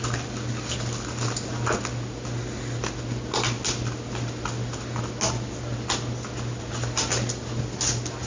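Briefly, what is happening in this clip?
Homemade slime being kneaded and squeezed by hand, giving a faint, irregular string of small sticky clicks and pops; the slime is still a little sticky while activator is being worked in. A steady low electrical hum runs underneath.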